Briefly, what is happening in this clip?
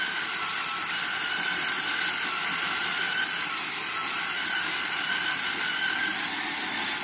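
Stand-mounted electric diamond core drill running steadily under load, its motor whining as the water-fed diamond core bit grinds through concrete.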